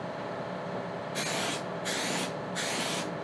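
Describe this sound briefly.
Aerosol can of Mann Ease Release 200 release agent sprayed in short hissing bursts, about six of them.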